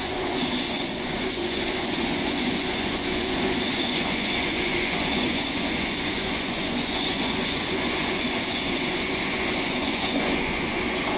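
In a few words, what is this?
train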